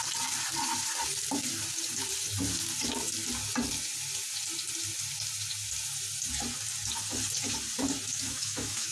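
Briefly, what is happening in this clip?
Crushed garlic sizzling in hot oil with cumin seeds in a nonstick kadai.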